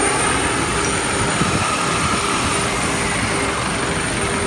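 Jet engine running steadily on the ground, a thin high whine over a broad rush of noise.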